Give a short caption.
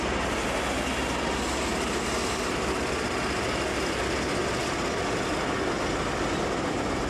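A First Great Western High Speed Train runs through. Its coaches rumble and clatter over the rails and the rear diesel power car drones as it draws away.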